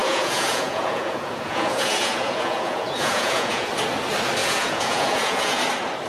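A freight train of tank wagons rolling past on the rails. The noise swells and fades about once a second as the wagons go by.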